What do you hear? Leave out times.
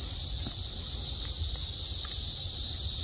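Chorus of many insects singing: a steady, high-pitched buzzing drone that slowly swells louder and fades back.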